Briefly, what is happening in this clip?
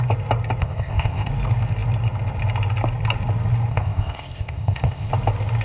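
Wind and road noise on a handlebar-mounted camera of a moving bicycle: a heavy steady rumble with tyre hiss and scattered clicks and rattles from bumps in the road.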